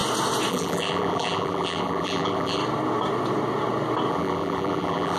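Water running from a bathroom sink tap, a steady hiss, with a scatter of light clicks and taps from items handled at the sink.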